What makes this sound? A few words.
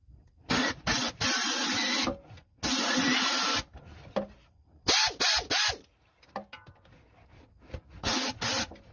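air tool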